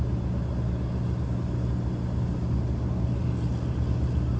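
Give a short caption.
Freight train of tank cars rolling past close by, a steady low rumble.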